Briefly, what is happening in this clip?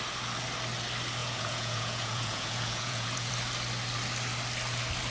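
Steady splashing of water from a raised spa spilling over a stone wall into a swimming pool, over a low steady hum.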